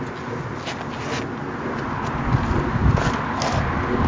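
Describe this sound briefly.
Glass sliding door being slid open, with several sharp clicks and knocks from its frame and handle over a steady rushing background.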